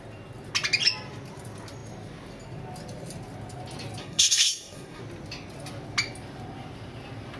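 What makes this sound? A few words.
budgerigar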